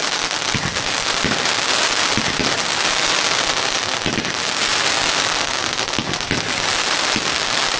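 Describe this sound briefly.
Klasse 2 consumer fireworks firing glittering spark trails into the sky: a steady hiss that swells and fades in waves, with sharp cracks and pops going off throughout.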